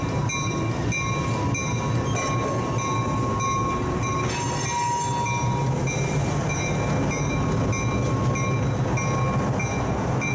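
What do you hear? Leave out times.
EMD NW2 switcher's V12 diesel engine running under load as it hauls tank cars slowly over a street crossing, with a bell ringing steadily.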